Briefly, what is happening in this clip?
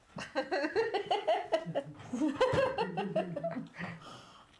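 People laughing.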